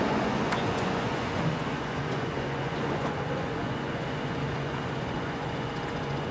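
A large engine running at a steady idle, an even low hum with no change in speed.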